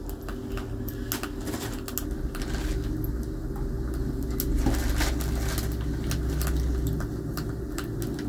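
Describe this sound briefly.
Light, irregular clicks and crackles from a small plastic bag of cloves being handled beside a smouldering coconut offering on an iron brazier, over a low steady rumble.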